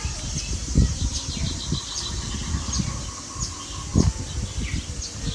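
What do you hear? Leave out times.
Outdoor ambience: small birds chirping in many short, high calls over a steady high hiss, with a few low thumps.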